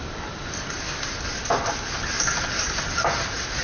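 Felt whiteboard eraser rubbing back and forth across a whiteboard, a steady scrubbing swish with a couple of light knocks of the eraser against the board.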